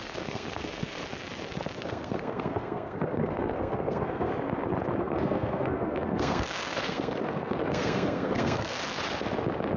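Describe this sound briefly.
Weco Barbarian firework battery (cake) firing.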